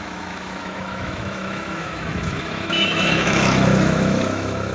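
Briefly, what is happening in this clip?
A motor vehicle passing close by.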